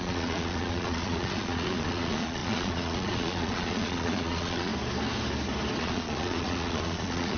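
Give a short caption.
Rebuilt 440 big-block V8 of a 1970 Plymouth Cuda drag car idling steadily and loudly, running on its first start since the rebuild that followed a broken connecting rod.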